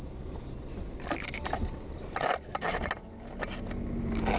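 Handling noise from an action camera being picked up and repositioned, with several rubbing and knocking sounds of fabric and hands against the microphone over a steady low rumble.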